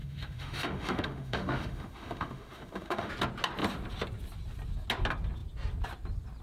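A piece of steel roof trim being slid and fitted against the wooden fascia and steel siding: irregular light taps, clicks and scrapes of metal on wood and metal, over a steady low rumble.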